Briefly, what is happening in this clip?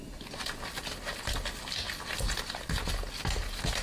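A metal spoon stirring thick cream cheese and ranch dressing in a plastic mixing bowl.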